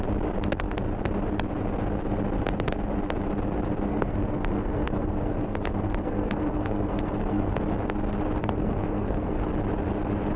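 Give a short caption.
A vehicle on the move: steady engine and road drone with two even hums, and scattered light clicks and ticks on top.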